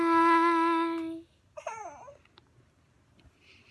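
A boy singing a wordless lullaby note, held steady for about a second and a half, then a brief voice sliding down in pitch.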